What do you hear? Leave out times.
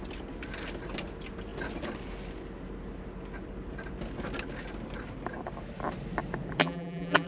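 Mercedes G-Class running slowly over a rough dirt-and-stone track, heard from inside the cabin as a steady low hum. Scattered clicks and knocks come from stones under the tyres and the bodywork rattling.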